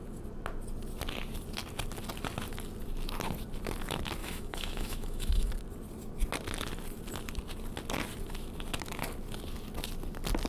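Reformed gym chalk being crushed and crumbled by hand: dry crunching and crackling with many sharp, irregular snaps as chunks break apart in loose powder.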